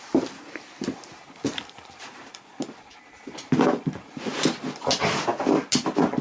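A husky pawing and batting an Easter egg across a shaggy rug: a few separate soft taps and scrapes at first, then from about four seconds in a louder, busier run of dog noises.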